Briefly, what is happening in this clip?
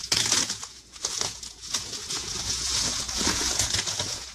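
Bubble wrap crinkling and rustling as it is handled and pulled off a packed comic book, with irregular small crackles.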